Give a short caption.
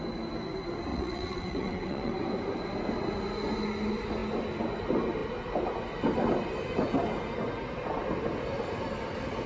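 SBB Stadler KISS (RABe 511) double-deck electric train pulling into the platform on a curve, with wheels squealing and thin whining tones that glide up and down over the rumble of the wheels.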